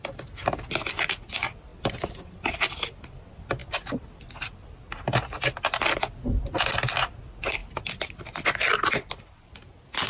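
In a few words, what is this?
plastic bag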